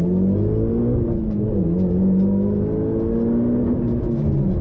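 Rally car engine heard from inside the cabin, accelerating hard. The revs climb, drop briefly about two seconds in as a gear is changed, climb again, then ease off near the end.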